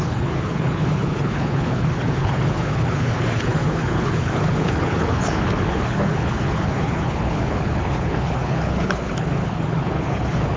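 Street traffic with motorcycles passing one after another: a steady, fairly loud drone of small engines.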